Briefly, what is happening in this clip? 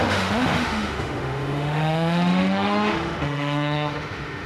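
Race-prepared sprint cars' engines at full throttle, the pitch climbing through several gear changes.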